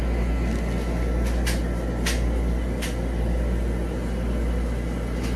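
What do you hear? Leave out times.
Steady electrical hum from a plugged-in lighted Lemax Halloween village building, a low hum with a faint high whine over it, broken by a few faint clicks.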